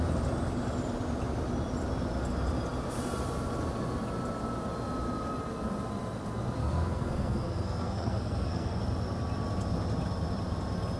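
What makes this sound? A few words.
truck engine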